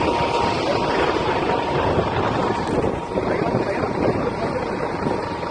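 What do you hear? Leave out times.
Wind buffeting a phone microphone over the noise of running vehicles and indistinct voices.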